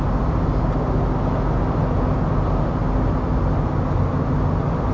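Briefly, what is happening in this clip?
Steady low drone of an idling diesel truck engine.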